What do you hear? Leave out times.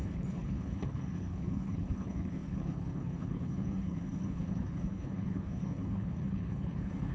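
Towboat's diesel engines running under load while pushing a string of barges: a steady low drone that holds evenly throughout.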